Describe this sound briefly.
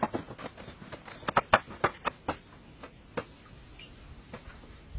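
Bamboo knocking and clacking as it is handled.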